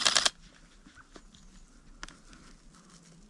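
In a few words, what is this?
camera shutter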